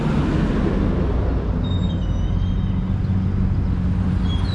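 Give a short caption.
Road traffic: cars and heavier vehicles passing, their engines rising and falling in pitch, with tyre noise swelling as each one goes by.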